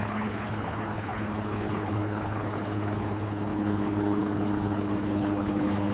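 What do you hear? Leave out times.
Cessna 208 Caravan single-engine turboprop flying overhead: a steady propeller drone with several humming tones, slowly growing louder as it comes nearer.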